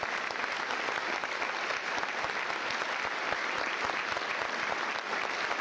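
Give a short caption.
Audience applauding steadily, a dense even clapping of many hands.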